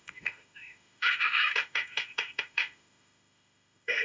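A man laughing in a quick string of about ten short bursts, after a sharp click.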